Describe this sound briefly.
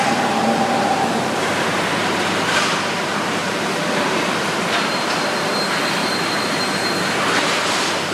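Seamless steel tube hot-piercing mill running.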